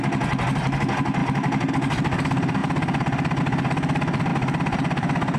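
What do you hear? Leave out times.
Sumo Rato SE150M 15 hp single-cylinder gasoline engine running steadily and unloaded, at a constant speed.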